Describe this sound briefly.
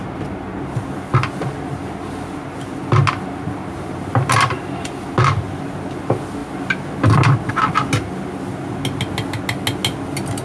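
Wooden rolling pin knocking and clacking against a rolling board as small discs of stiff mathri dough are rolled out. The knocks are irregular and sharp.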